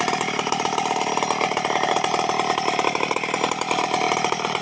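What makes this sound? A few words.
chainsaw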